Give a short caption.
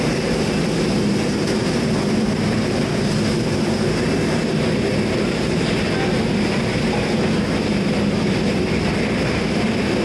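Stainless-steel drum chicken plucker (defeathering machine) running steadily: a constant low mechanical hum with a thin high whine above it.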